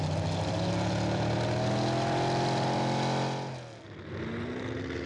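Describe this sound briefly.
Supercharged V8 engines of super stock 4x4 pulling trucks running at high revs under load.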